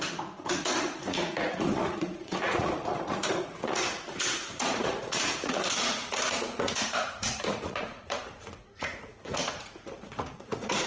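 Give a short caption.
Empty plastic water bottle crinkling, crackling and knocking on a tiled floor as a puppy bites and pushes it around. It makes a dense, uneven run of sharp clicks and rattles.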